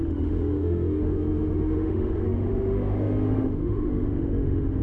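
Ducati Scrambler's V-twin running loud through an aftermarket exhaust with its baffle out, revving out under acceleration. The pitch climbs steadily, then drops abruptly about three and a half seconds in and holds.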